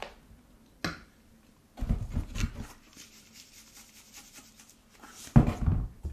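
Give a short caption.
Thick body-lotion slime mixture being stirred and folded with a silicone spatula in a glass dish: sticky wet clicks and small pops.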